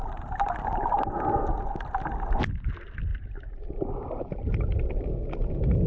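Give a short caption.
Muffled underwater sound picked up by a GoPro camera held underwater: water moving around the camera in repeated low swells.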